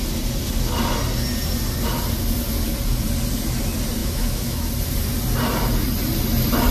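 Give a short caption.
The Walter E. Disney narrow-gauge steam locomotive standing with steam up: a steady hiss of steam over a low hum.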